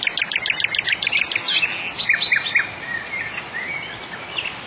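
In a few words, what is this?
bird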